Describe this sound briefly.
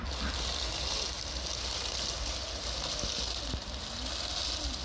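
Traxxas TRX-4 G500 RC crawler driving over dry fallen leaves, which crackle and rustle under its tyres, with a few sharper snaps.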